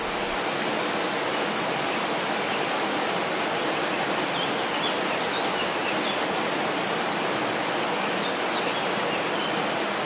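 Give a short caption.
Insects stridulating.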